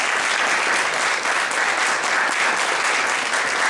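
Audience applauding, a dense steady patter of many people clapping.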